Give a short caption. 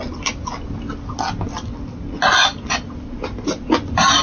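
Close-miked eating: chewing and mouth smacks on rice and meat, with a spoon and fork clinking and scraping on a plate. The sharp clicks come irregularly, a few much louder than the rest.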